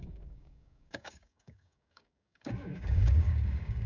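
Jaguar XJ6's XK straight-six dying away as the ignition is switched off, with a few clicks from the key. After a second of silence an engine suddenly cranks, catches loudly and settles into a steady idle.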